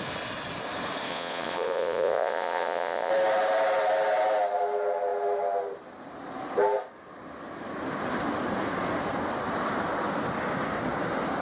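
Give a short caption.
NZR A class 4-6-2 Pacific steam locomotive A428 working a train, its exhaust chuffs growing louder as it approaches.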